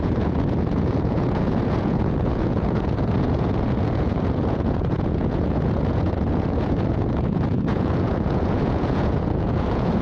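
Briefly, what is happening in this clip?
Freefall wind blasting across the camera's microphone: a loud, steady rush of air, heaviest in the low end, with no break.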